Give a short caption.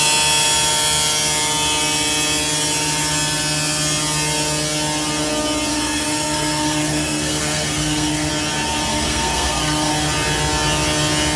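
Truck-mounted pneumatic blower running steadily, pushing air through a frac-sand trailer's piping.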